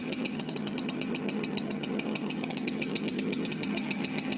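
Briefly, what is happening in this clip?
Husqvarna chainsaw idling with an even pulsing beat.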